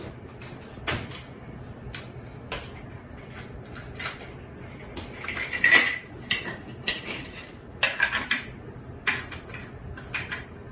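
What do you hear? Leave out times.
Small metal tools and parts being picked up and handled.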